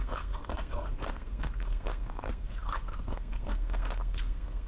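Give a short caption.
Biting and chewing frozen chocolate.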